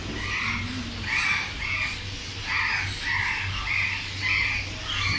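Small caged parrots calling: a run of short, harsh squawks, about ten of them, over a steady low hum.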